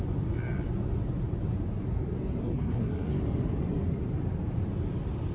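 Steady low rumble of road and wind noise from a moving vehicle.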